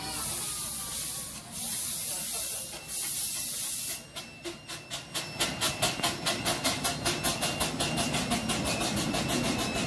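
10¼-inch gauge miniature steam locomotive starting away with its train: a loud steady hiss of steam for about four seconds, then exhaust chuffs that begin slowly and quicken to about five a second as it picks up speed.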